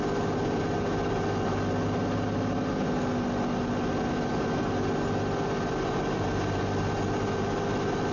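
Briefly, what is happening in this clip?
Cirrus SR22's six-cylinder piston engine and propeller droning steadily in the cockpit on final approach to landing.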